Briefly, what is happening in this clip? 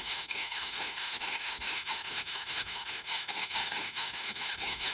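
A wide-bladed butcher's knife being sharpened on a whetstone.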